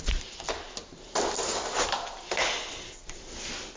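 Patio door filler pieces being pulled out of the frame and handled: several separate knocks and clicks, the loudest with a dull thump about a third of a second in.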